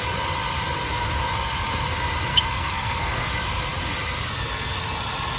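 Cordless drill spinning a foam buffing pad with polishing compound against a plastic headlight lens, a steady, even motor whine.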